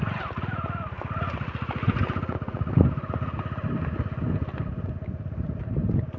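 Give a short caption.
Motorcycle engine running at low speed, with wind buffeting the microphone and irregular thumps.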